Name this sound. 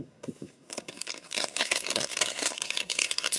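foil wrapper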